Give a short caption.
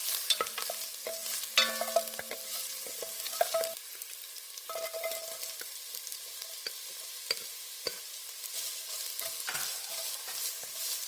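Whole spices, garlic and onion sizzling in hot olive oil in an enamelled cast-iron pot.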